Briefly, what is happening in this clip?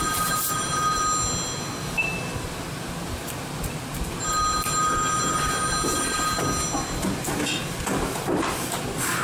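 A telephone ringing.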